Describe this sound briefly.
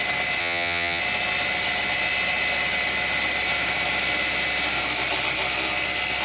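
Homemade table saw, its blade driven by a battery-powered motor, running and ripping a sheet of plywood along the fence.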